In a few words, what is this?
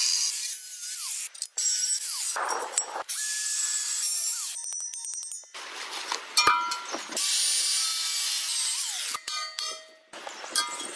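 water pouring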